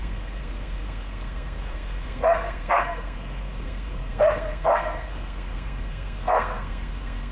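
A dog barking: five short barks, two quick pairs followed by a single bark.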